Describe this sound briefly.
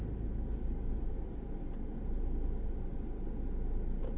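Car driving along a village road, heard through a dashcam inside the cabin: a steady low rumble of engine and tyres.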